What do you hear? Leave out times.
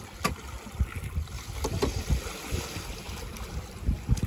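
Wind buffeting the microphone in uneven gusts over water rushing past the hull of a small sailboat under way.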